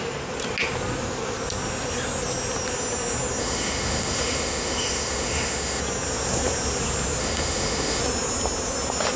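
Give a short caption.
Honey bee colony buzzing steadily from an open hive; the uploader calls the colony quiet, gentle and calm.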